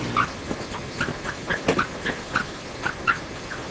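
Marker pen squeaking against a writing board in a run of about a dozen short, quick strokes as it writes.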